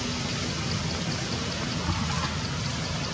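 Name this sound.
ambient rumble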